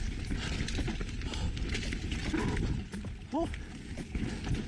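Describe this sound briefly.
Mountain bike descending a slippery dirt forest trail at speed: a steady rumble of tyres on the dirt with many small clicks and rattles from the bike.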